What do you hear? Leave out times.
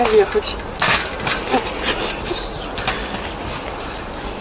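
A bicycle being ridden and pushed through deep snow: scattered crunches and knocks over a steady hiss.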